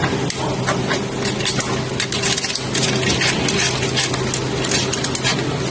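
Quick, irregular metal clicks and scrapes of a small cable plug being pushed onto and screwed down on a threaded socket, over a steady low hum.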